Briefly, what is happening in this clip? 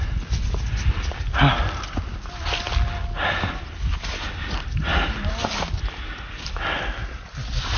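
Footsteps crunching along a dry, leaf-strewn dirt and sandstone trail, with wind rumbling on the microphone and snatches of indistinct voices.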